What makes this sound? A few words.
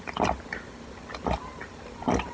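gulping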